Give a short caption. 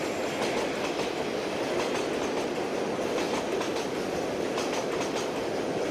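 Freight train's wagons rolling steadily past, a continuous rumble with the clickety-clack of wheels over rail joints.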